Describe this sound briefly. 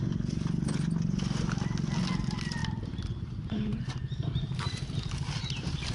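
Small packets and a plastic bag being handled, with scattered clicks and rustles.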